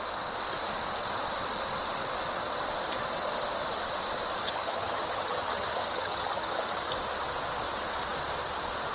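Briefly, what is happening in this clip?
Chorus of insects such as crickets, trilling without a break at two high pitches, the lower trill pulsing rapidly.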